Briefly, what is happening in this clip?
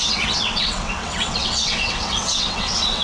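Small songbirds chirping and calling in many short, overlapping high notes, over a faint steady low hum.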